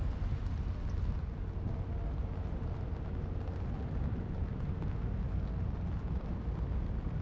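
Steady street noise on a rainy city street: a heavy low rumble of traffic with rain hiss over it and a faint steady hum.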